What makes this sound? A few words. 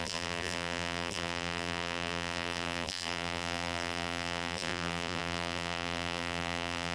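frying spices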